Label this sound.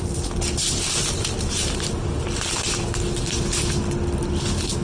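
footsteps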